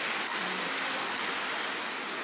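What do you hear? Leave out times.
Steady crowd and rink noise in an ice hockey arena, with a few sharp clacks.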